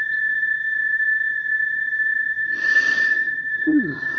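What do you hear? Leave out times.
Single-bar metal chime on a wooden block, tuned to A, ringing out after one strike.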